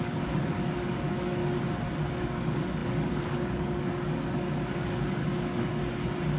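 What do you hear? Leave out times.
Industrial machinery running steadily.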